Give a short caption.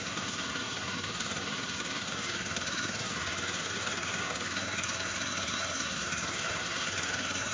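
Motorized outrigger boat's engine running steadily under way.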